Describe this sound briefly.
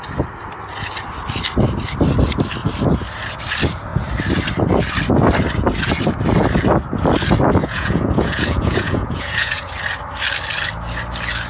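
Steel hand edger scraping along the edge of fresh concrete against the wooden form board, in repeated irregular strokes as it rounds the slab's edge.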